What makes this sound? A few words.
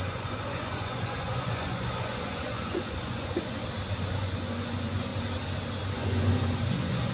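insect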